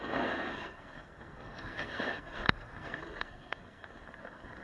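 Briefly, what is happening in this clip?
Snowboard edges scraping and carving across packed snow, the hiss swelling and fading with each turn.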